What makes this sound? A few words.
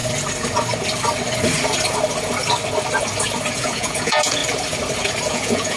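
running water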